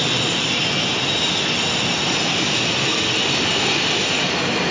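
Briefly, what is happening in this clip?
Heavy industrial machinery running in a large steel workshop.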